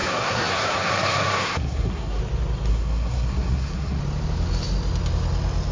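Off-road 4x4 engine running, with a broad hiss over it. About one and a half seconds in, the sound cuts to a deeper, pulsing engine rumble.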